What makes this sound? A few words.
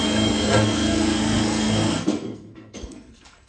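power drill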